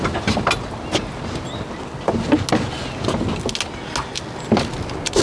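Scattered crinkles and soft clicks of paper backing being peeled off a self-adhesive window corner flashing piece, which is then pressed by hand into the corner of the window frame.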